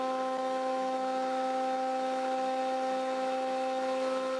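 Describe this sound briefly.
JET JJP-8BT jointer/planer's 13-amp motor and cutterhead running with a steady whine.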